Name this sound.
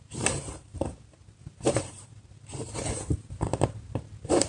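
cross-stitch thread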